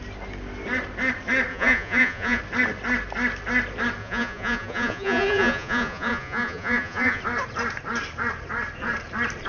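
Domestic ducks quacking in a fast, even run of about three to four quacks a second, with a brief lower, wavering call from another bird about halfway through.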